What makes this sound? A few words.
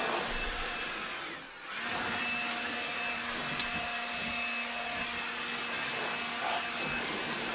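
shop vacuum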